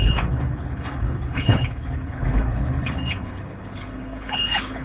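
Electric rickshaw's reversing buzzer beeping, one short high beep about every second and a half, four times, over a low rumble from the moving vehicle.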